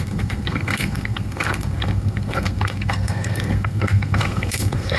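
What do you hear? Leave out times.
Thin plastic bag crinkling as it is handled and folded around an egg to seal it.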